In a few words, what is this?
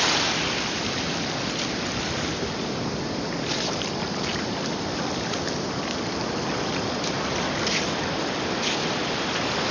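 waves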